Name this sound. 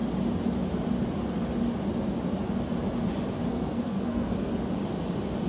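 metro train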